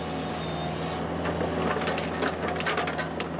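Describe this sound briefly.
Lasco Roli 10 screw cone splitter, driven from a 5-tonne mini excavator's hydraulics, boring into large beech logs: repeated sharp cracks and splintering as the wood splits apart, over the excavator running steadily with a constant whine.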